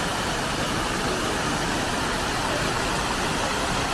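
A multi-jet plaza fountain splashing, its many water jets falling into the basin in a steady, even rush.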